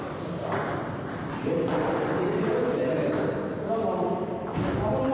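Table tennis balls ticking off bats and tables: a scattering of sharp single hits, coming closer together near the end as a rally gets going.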